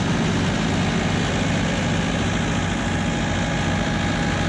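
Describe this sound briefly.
Massey Ferguson 65 tractor engine running steadily.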